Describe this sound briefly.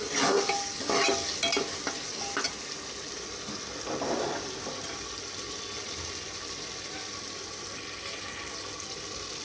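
Spice masala sizzling in oil in an aluminium pressure cooker.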